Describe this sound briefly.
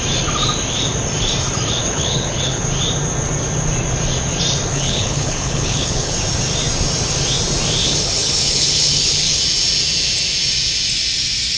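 Chorus of calling insects: a steady high-pitched trill.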